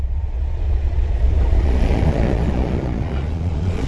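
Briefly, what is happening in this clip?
A Railhead Treatment Train hauled by Class 56 diesel locomotives passing close by.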